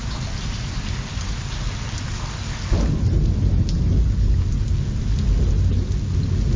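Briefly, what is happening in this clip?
Thunderstorm: steady rain falling, under a deep rolling thunder that rumbles almost without a break.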